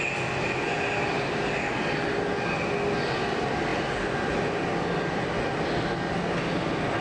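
Elevator machinery running in its machine room: a steady, loud mechanical drone with a high whine over it.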